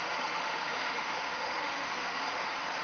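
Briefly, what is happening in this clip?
Electric countertop blender motor running steadily at full speed, whirring as it blends milk and yogurt into lassi.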